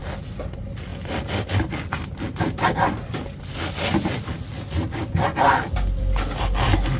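Bread knife sawing back and forth through the crisp crust of a filled sandwich roll and onto a wooden cutting board: repeated rasping, crunchy strokes.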